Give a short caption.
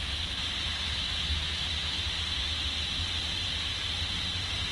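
Steady wind rush and low rumble picked up by a camera mounted on the hood of a Nissan Z driven at speed, with no distinct revving standing out.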